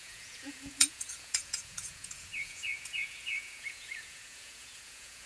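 A few sharp clicks and taps about one to two seconds in, then a bird calling a quick run of short repeated chirps, about three a second, over a steady background hiss.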